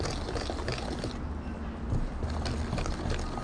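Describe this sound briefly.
Wire whisk beating flour, eggs and milk into batter in a stainless steel bowl, a steady run of clicks and scrapes against the metal.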